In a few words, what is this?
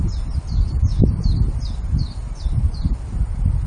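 wind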